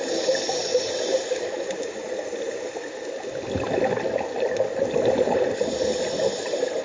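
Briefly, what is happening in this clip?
Scuba regulator breathing heard underwater.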